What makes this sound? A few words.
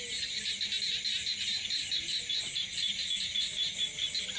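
insects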